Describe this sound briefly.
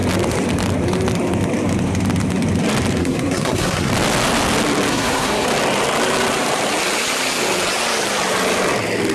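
Vintage V8 race car engines, a first-generation Chevrolet Camaro and a Ford Mustang Shelby GT350, rumbling at low speed as the cars pull away.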